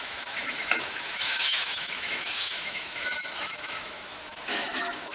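Tamarind gravy (kuzhambu) bubbling and sizzling in a steel kadai on the stove, a steady hiss with a few louder swells.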